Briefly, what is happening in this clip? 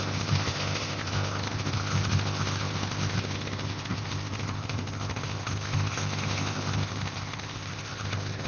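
Seven-cylinder 800 cc radial engine (VM R7-800) of a giant-scale RC Stearman PT-17 biplane in flight, with propeller noise. Its pitch rises and falls several times as the throttle changes through aerobatic manoeuvres.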